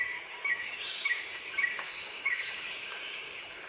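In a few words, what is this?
bird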